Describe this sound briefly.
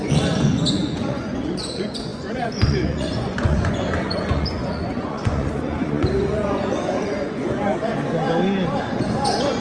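Crowd chatter echoing through a large gymnasium, with a basketball bouncing on the hardwood court.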